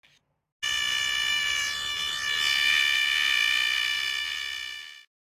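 A drawn-out high voiced "oh" breaks off. After a short silence a long, steady high-pitched tone sounds for about four seconds and then fades out.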